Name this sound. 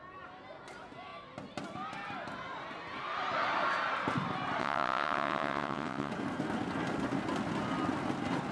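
crowd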